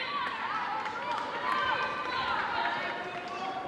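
Several high-pitched voices shouting and calling over one another.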